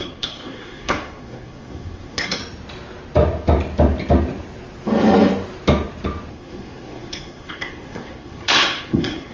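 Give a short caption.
A combination wrench working the bolts off a pillow block bearing's end cap: irregular metal clicks, clinks and knocks as the wrench turns and shifts on the bolt heads and metal parts are handled.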